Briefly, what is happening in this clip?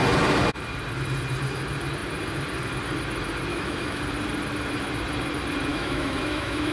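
ČD class 680 Pendolino electric train rolling slowly past, with a steady hum and the noise of its wheels on the rails.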